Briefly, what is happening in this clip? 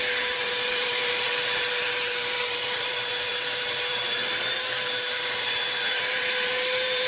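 A spoon clinking against stainless-steel food bowls and a can as cat food is dished out, with scattered light clinks and a louder clatter.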